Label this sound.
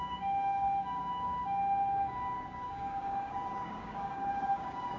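ambulance siren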